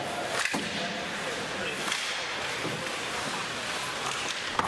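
Ice hockey play at the boards: a steady scrape and hiss of skates on ice, a sharp crack of stick on puck less than a second in, and a louder knock near the end as players come into the boards.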